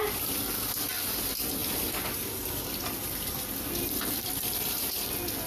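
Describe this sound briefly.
Hot cooking oil in a wok over a gas flame, hissing and crackling steadily.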